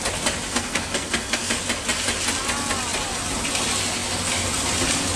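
Heavy demolition excavators breaking up a concrete viaduct, their diesel engines running steadily. A rapid knocking of about five blows a second fills the first half, with a hiss of water spray and a brief wavering squeal about two and a half seconds in.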